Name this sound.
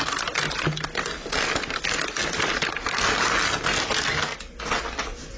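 handling noise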